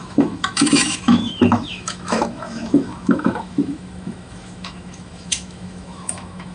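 A CRT television's main circuit board being handled, lifted and turned over on the bench: a quick run of knocks, clatter and rustling of the board and its wiring for about four seconds, then a few light clicks.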